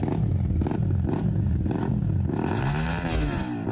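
Yamaha R15 V4's single-cylinder four-stroke engine running through a newly fitted aftermarket exhaust. It is revved twice in the second half, its pitch rising and falling each time.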